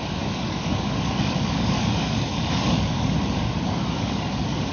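Sea waves surging and breaking over a rocky reef shore: a steady, rumbling rush that swells about half a second in, peaks around the middle and eases toward the end.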